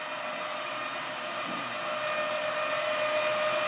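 Machinery running steadily: an even whirr with a steady whine, growing slightly louder in the second half.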